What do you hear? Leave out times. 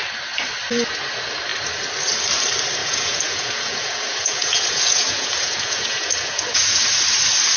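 Chopped garlic sizzling in hot oil in a nonstick pan.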